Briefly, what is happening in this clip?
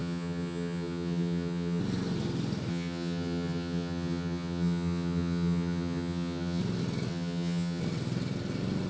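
An engine idling steadily.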